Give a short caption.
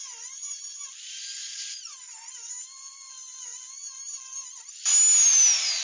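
A Dremel rotary tool with a cut-off wheel.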